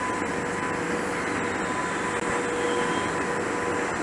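An EH200 electric locomotive hauling a railway crane, rolling past at a distance: a steady train rumble mixed with city noise, with a faint steady hum.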